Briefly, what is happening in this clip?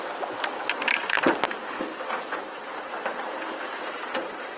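Reeds scraping and rustling along the hull of an aluminum Grumman canoe as it pushes through a reed bed.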